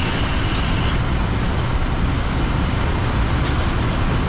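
Steady low rumble of airflow and engine noise on a Boeing 787-10 flight deck in flight.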